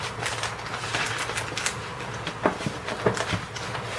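Snack packaging and the cardboard box being handled: irregular crinkling and rustling, with a few sharp clicks past the middle, over a low steady hum.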